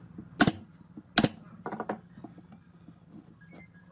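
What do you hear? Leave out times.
Irregular sharp wooden clicks and knocks as a small pine slat frame is handled and shifted against a tabletop, about half a dozen in all.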